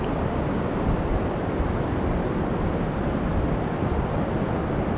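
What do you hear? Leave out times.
Shallow surf washing up and over wet sand at the water's edge, a steady rushing hiss, with some wind on the microphone.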